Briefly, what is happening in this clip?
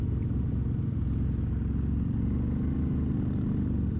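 CFMoto 1000 ATV's V-twin engine running while riding, its pitch rising and falling with the throttle.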